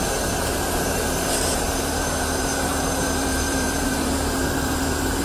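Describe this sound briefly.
Jet aircraft turbine running steadily on the apron.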